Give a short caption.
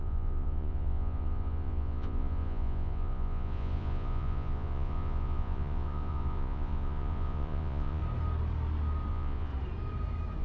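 Concrete mixer truck's diesel engine running.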